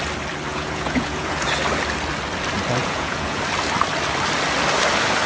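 Shallow water sloshing and splashing over shore rocks around a stranded Risso's dolphin as it thrashes in the shallows, with a couple of brief sharper splashes.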